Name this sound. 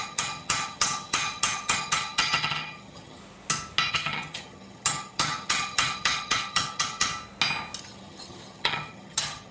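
hammer on anvil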